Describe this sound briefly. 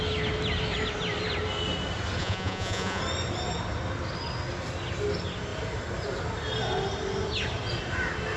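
Babblers calling.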